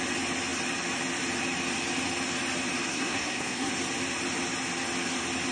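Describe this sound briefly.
Horizontal band sawmill's blade cutting lengthwise through a neem log: a steady mechanical drone with a held pitch over the hiss of the cut, even in level with no pauses.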